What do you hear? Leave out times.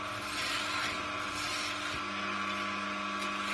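Wood lathe running with a steady motor hum while the spinning linden workpiece is worked.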